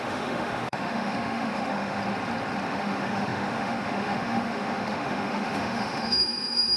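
Metal lathe running while a cutting tool turns down a metal shaft held between chuck and tailstock centre: a steady machine hum with cutting noise. Near the end a high, steady squeal sounds for under a second, then cuts off.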